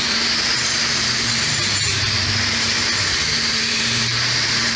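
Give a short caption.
Angle grinder running against a welded steel pipe joint, its high whine wavering up and down in pitch.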